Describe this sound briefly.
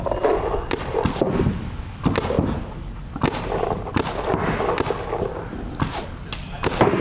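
Paintball markers firing single shots at irregular intervals during a gunfighting drill, with occasional thuds.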